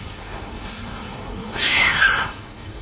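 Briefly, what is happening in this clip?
A domestic cat meowing a few times: short calls.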